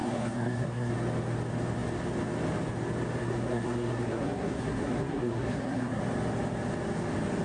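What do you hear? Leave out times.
Plastic recycling wash-and-dry line running: a rotating screen drum, motors and dryer blowers make a loud, steady drone with a low hum and several held tones.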